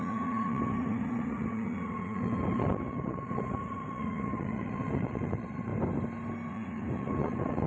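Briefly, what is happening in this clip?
Heavy diesel road-construction machine running steadily.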